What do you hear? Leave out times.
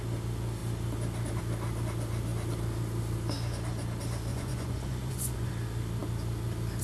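A coin scratching the latex coating off a lottery scratch-off ticket in steady scraping strokes, with a few sharp ticks of the coin on the card.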